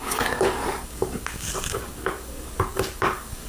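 A handful of sharp little clicks and taps, spaced irregularly, as a screwdriver pushes small nuts into their slots in the plastic housing of a Bondtech LGX Lite extruder.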